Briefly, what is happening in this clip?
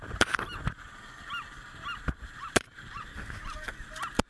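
Brown pelican mouthing the GoPro at close range.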